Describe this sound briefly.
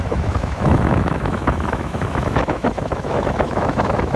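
Wind rushing over the phone's microphone and road traffic noise during a ride.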